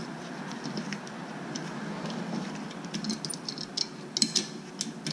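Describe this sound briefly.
Scattered light metallic clinks and taps of a 12 mm bolt and brake hardware being handled and fitted by hand at a car's rear brake caliper.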